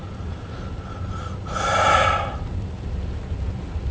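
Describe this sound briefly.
Loaded coal hopper cars rolling past with a steady low rumble, heard from inside a car.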